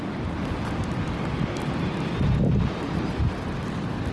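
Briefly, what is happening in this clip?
Wet-street city ambience: a steady hiss of traffic on rain-soaked pavement.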